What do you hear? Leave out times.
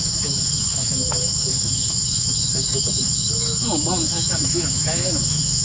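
Steady chorus of insects, a constant high-pitched trilling, with faint scattered chirps underneath.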